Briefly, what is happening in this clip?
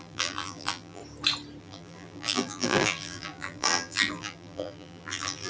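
Close-up eating: chewing with wet mouth clicks, and fingers mixing rice and curry on a steel plate, heard as irregular short wet clicks and squishes.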